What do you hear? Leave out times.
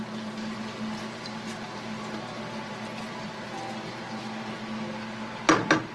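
Chopped bacon sizzling and crackling in hot fat in a frying pan, over a steady low hum.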